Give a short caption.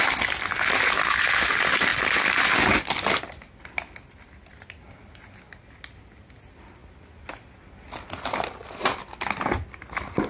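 Plastic packaging crinkling as wrapped items are handled.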